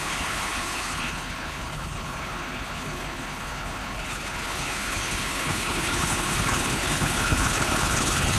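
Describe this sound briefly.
Chevrolet C5500's 6.6-litre Duramax V8 turbodiesel idling steadily, with a thin steady whine over the low diesel hum.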